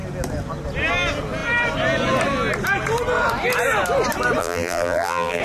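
Several voices at a baseball game shouting and calling out over one another from players and spectators, with a sharp knock a little under half a second in.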